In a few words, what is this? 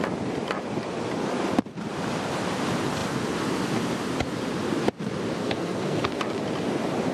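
fireworks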